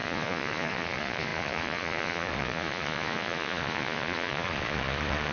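Steady rushing of a swollen, muddy river in flood, an even unbroken noise of fast-moving water.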